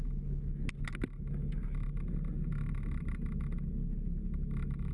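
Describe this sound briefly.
Snowmobile engine running steadily at trail speed.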